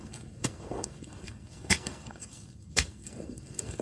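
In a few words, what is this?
leaf litter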